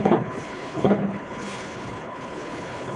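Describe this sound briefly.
A damp cloth wiping ash paste across the glass door of a wood-stove insert. There are a few soft rubbing strokes.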